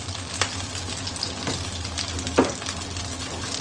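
Gyoza sizzling in hot oil in a frying pan, a steady hiss with small crackles: the final crisping stage, with sesame oil just poured around them after the steaming water has cooked off. A single sharp clack about two and a half seconds in.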